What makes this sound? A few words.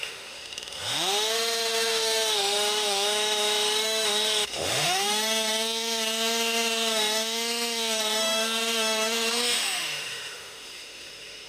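chainsaw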